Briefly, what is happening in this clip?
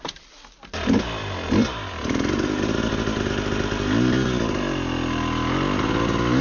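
Enduro motorcycle engine being revved up and down again and again as the bike is ridden.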